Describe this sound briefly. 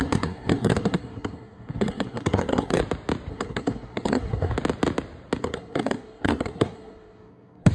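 Finale of an aerial fireworks display.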